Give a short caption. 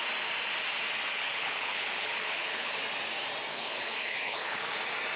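Tineco Pure One Station cordless stick vacuum running in pet grooming mode, its motor whirring steadily while the grooming brush on the hose is drawn through a dog's coat. A higher rushing sound swells and fades a few times over the steady whir.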